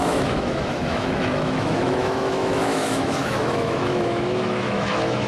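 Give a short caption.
Several IMCA Stock Car V8 engines racing at once. Their overlapping engine notes rise and fall as the cars accelerate and back off through the turns, with no break in the sound.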